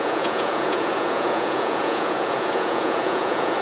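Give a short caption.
Steady flight-deck noise of a Bombardier DHC 8-400 (Dash 8 Q400) turboprop airliner on final approach: its two Pratt & Whitney PW150A turboprops and the airflow blend into an even, unchanging drone, heard from inside the cockpit.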